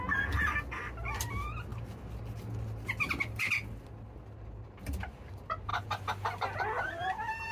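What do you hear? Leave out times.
Serama bantam chickens calling in the coop.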